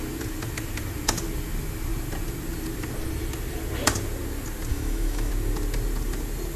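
Typing on a computer keyboard: irregular, fairly quiet keystroke clicks, with one louder knock about three seconds in.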